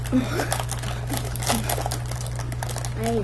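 A plastic seaweed-snack packet crinkling as it is handled and opened: a rapid, irregular run of crackles.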